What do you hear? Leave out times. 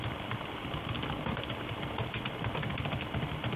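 Computer keyboard being typed on.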